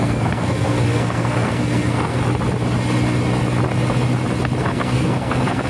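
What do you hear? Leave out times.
Bajaj Pulsar LS135's single-cylinder four-stroke engine pulling hard under acceleration, its note changing pitch in steps through the gear changes, with wind rushing over the handlebar-mounted microphone.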